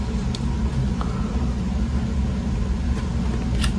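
A few faint ticks of baseball cards being slid one by one to the back of a hand-held stack, over a steady low hum.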